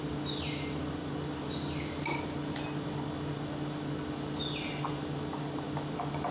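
Silicone spatula scraping and squeaking against a glass mixing bowl while folding a yolk mixture into whipped egg whites, with a sharp glass clink about two and a half seconds in and a few lighter taps later, over a steady low hum.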